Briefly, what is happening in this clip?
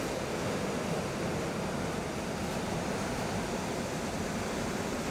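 Pacific Ocean surf: waves breaking and washing in, a steady rushing noise.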